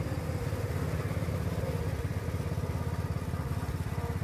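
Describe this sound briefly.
Small gasoline engine of a guided ride car running steadily as the car drives slowly along its track.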